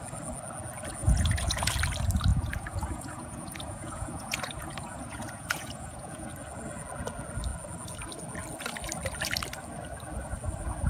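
Shallow muddy water trickling and splashing as hands work in it around a submerged bamboo fish trap, with a low rumble from about a half to two and a half seconds in and a few sharp clicks.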